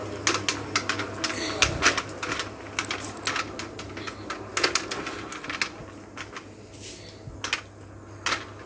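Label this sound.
footsteps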